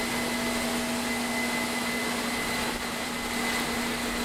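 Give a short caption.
Case IH 7250 Axial-Flow combine harvesting corn, its 11.1-litre FPT diesel engine and threshing machinery running steadily under load: a loud, even machine noise with a steady low drone and a high whine above it.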